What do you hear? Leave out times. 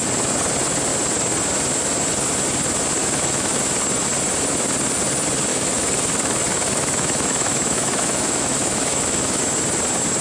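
Turbine helicopter running on the ground with its rotor turning: a loud, steady high turbine whine over rotor and engine noise.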